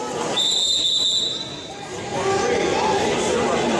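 A single steady high whistle blast, starting about half a second in and lasting about a second: a referee's whistle stopping the wrestling. Voices in the gym follow.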